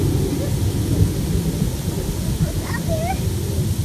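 Wind buffeting the microphone, a continual low rumble, with a few short high chirping calls about three seconds in.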